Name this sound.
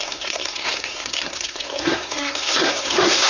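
water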